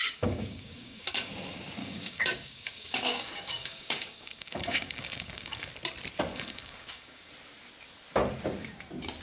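Metal ladle and serving dishes clinking and scraping against cooking pots as rice and stew are dished out: a scattered run of sharp clinks, with a duller knock near the end.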